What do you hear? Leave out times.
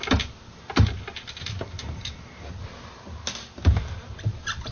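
Irregular clicks and knocks of a long screwdriver removing the screws from the plastic body shell of an Olympia Reporter electric typewriter, with a few louder knocks as the shell is handled.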